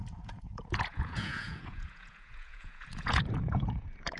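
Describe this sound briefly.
Underwater recording of a speared cuttlefish being handled.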